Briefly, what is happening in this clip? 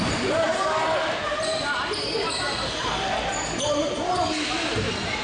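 Basketball bouncing on a hardwood gym floor during play, with brief high squeaks, amid many overlapping, indistinct voices of players and spectators, echoing in a large hall.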